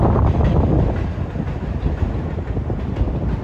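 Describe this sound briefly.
New York City subway train running on the track, its wheels clattering over rail joints.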